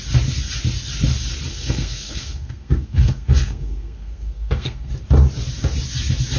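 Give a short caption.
Hands rolling soft dough balls on a worktop and setting them down: faint rubbing with a few soft thumps.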